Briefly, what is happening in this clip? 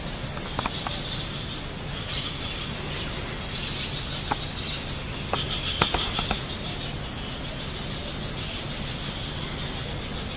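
Steady, high-pitched drone of insects calling in a tropical forest, with some pulsing higher chirps and a few faint clicks.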